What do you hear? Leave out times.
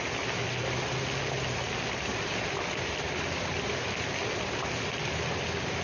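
Light rain pattering steadily outside a window, faint and even, with a few scattered louder drops.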